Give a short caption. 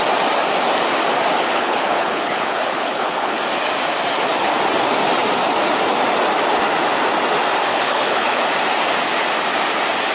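Small sea waves breaking and washing up a sandy beach.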